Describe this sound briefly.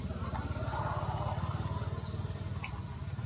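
Small birds chirping.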